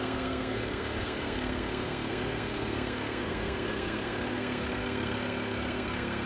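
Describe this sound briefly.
Snap-on Super-Duty air hammer (PH3050B) hammering its cutting chisel against a large steel bolt to shear it, a loud, rapid pneumatic rattle.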